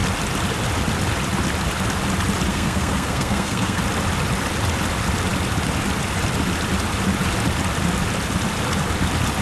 São Miguel-Azores-Portugal, Caldeira Velha, running creek